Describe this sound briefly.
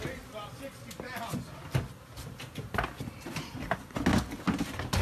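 Irregular knocks and thumps on a wooden plywood floor during work at a cut-open floor cavity.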